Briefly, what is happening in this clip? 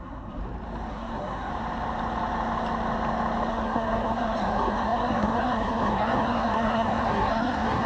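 Fire engine's diesel engine running and growing louder as the truck pulls out of the station bay, its pitch rising and falling as it revs.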